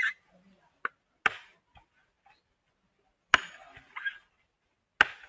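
Machete blade striking a mature coconut, about seven sharp separate knocks at irregular intervals, the loudest about three seconds in and near the end.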